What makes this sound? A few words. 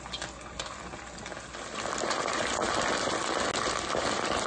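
frying, knife chopping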